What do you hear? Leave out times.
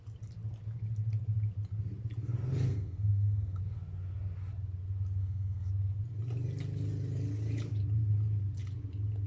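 Close-up eating of spaghetti: wet chewing with small clicks and several noisy slurps of noodles, over a steady low hum.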